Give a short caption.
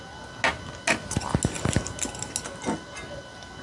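Sipping and swallowing a drink from a glass.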